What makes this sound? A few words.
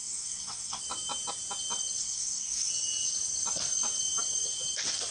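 junglefowl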